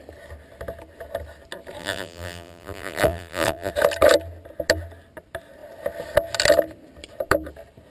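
Handling noise from a camera mounted on a shotgun as the gun is carried and moved: a run of irregular sharp knocks and clatter, loudest in the middle and about six and a half seconds in, over a faint steady hum.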